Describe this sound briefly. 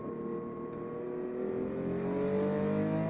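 The air-cooled flat-six of a 1967 Porsche 911S race car, heard from inside the cockpit under hard acceleration.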